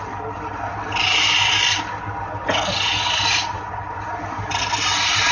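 A chisel cutting into spinning wood on a lathe: a dry scraping hiss in three passes of about a second each, with a sharp click just before the second pass. A low steady hum lies under it.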